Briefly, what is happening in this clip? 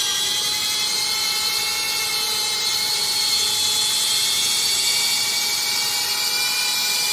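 Electric drill spinning an 800-grit polishing disc on a flexible attachment over wet marble.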